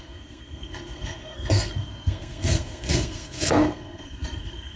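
Cleaver slicing a knob of ginger on a bamboo cutting board: a few single knocks of the blade through the root onto the wood, roughly a second apart, the loudest late on.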